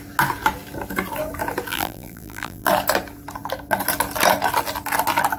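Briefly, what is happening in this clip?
Metal spoon stirring a thin milk-and-egg batter in a glass bowl.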